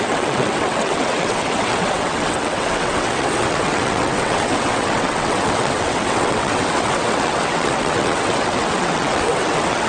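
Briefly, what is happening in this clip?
Tidal rapids: seawater rushing through a narrow inlet and breaking into white water, a loud, steady, unbroken rush.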